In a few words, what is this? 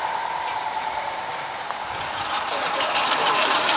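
model locomotive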